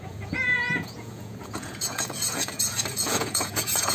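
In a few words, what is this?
chicken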